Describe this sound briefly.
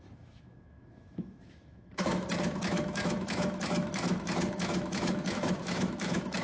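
Bostitch Auto Soler Continental 8 electric shoe nailer driving nails fed from its wire spool into a boot sole.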